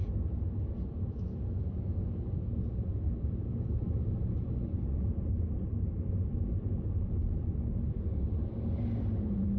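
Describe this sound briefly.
Car interior road noise while driving: a steady low rumble of tyres and engine.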